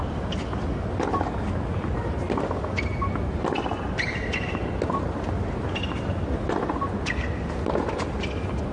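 Tennis rally on a hard court: racquets strike the ball back and forth about every second and a quarter, with short squeaks from the players' shoes between the hits.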